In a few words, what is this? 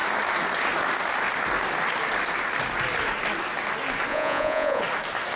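audience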